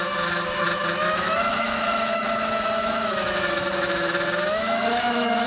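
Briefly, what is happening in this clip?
Eachine Wizard X220 racing quadcopter in flight, its four brushless motors and propellers whining steadily. The pitch swells and sags smoothly several times as the throttle changes.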